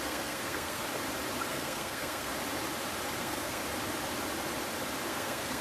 水上瀑布, 桃米里, Taiwan - waterfall
The sound of waterfall
Zoom H2n MS+XY +Spatial audio